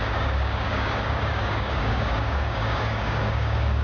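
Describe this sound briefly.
Main battle tanks driving at speed: a steady, loud low engine drone with a rushing noise of tracks and movement over it.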